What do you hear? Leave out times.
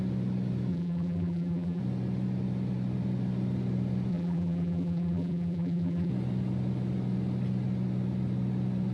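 Aircraft engine droning steadily during a flight, with no change in pitch.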